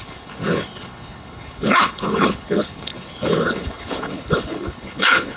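Spanish Water Dog puppies, seven weeks old, giving short yips and barks in play. It comes as a string of brief calls, the loudest about one and a half seconds in and again near the end.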